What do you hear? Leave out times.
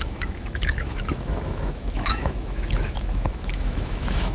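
Close-up chewing and crunching of a mouthful of lettuce wrapped around spicy stir-fried pork, with short sharp crunches and clicks scattered throughout.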